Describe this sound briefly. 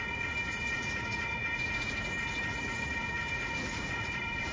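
Freight cars rolling past on the rails with a steady low rumble and wheel clatter, with the grade crossing's warning bell ringing over it as a steady high tone.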